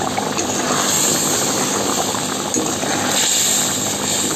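Thick fish curry bubbling and simmering in a karahi, with a metal spatula pushed through it, scraping twice, and a single sharp click of metal on the pan about halfway through.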